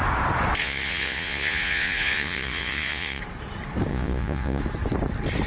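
Wind buffeting the microphone and road noise while riding a bicycle. The noise drops suddenly about a second in and rises again with low rumble about four seconds in.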